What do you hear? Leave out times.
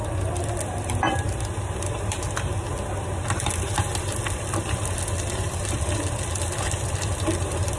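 Food sizzling as it fries in a non-stick frying pan, steady throughout, over a constant low hum. A few short clicks of the spatula and plate against the pan.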